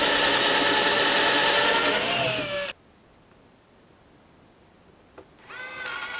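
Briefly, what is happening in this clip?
Cordless drill boring into film-faced plywood with a Forstner bit, the motor whining under load as the bit cuts.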